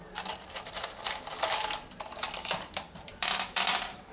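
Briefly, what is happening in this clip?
Steel drywall screws rattling and clicking as they are tipped out of a jar and dropped onto a plywood board, in irregular clusters of small clicks.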